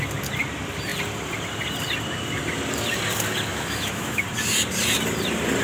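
Cucak wilis and other caged birds chirping: many short, quick chirps and little rising whistles. About five seconds in there is a short flurry of wing flaps.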